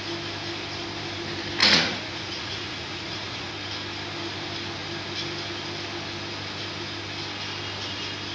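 Steady electrical hum of a U-bend pipe annealing machine while it heats a carbon steel U-bend red-hot, with a short, loud burst of noise about one and a half seconds in.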